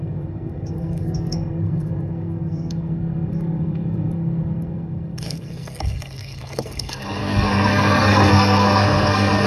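Stand mixer motor running with its flat beater working flour and milk into dough. It gets much louder and steadier from about six and a half seconds in. Milk is poured into the flour just before that. A low steady hum fills the first half.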